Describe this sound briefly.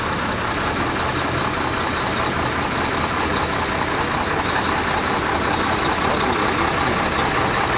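Heavy diesel truck engines running as a convoy of ex-military trucks drives slowly past, growing steadily louder as they come closer.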